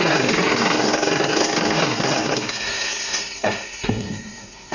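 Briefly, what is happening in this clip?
Dongcheng electric demolition hammer chiselling into a hard concrete slab, hammering in four long runs with three short pauses between them.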